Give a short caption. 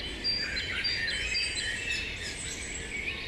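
Many birds chirping and singing at once, a steady chorus of short calls and trills.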